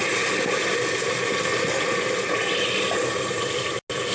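Steady sizzling and bubbling of a tomato-based vegetable masala cooking in an open pressure cooker on the stove, with a few faint light ticks.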